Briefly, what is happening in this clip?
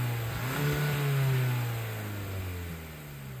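Hyundai i20 N's 1.6-litre turbocharged four-cylinder engine being revved repeatedly at a standstill, each rev rising and falling back. There are three sets of four or five revs.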